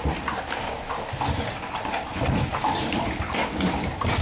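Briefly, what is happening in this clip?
Several dogs eating from metal bowls on a wooden floor: chewing and lapping, with many short knocks and clinks as the bowls are nosed about.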